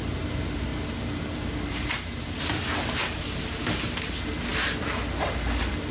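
Soft footsteps and handling knocks, about one every two-thirds of a second from about two seconds in, over a low rumble on the microphone, as a handheld phone camera is carried through a small room.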